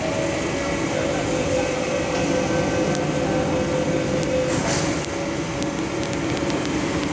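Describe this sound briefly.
MTR South Island Line S-train, a CNR Changchun electric multiple unit, standing at the platform with a steady hum from its equipment while its doors and the platform screen doors close with a few clunks.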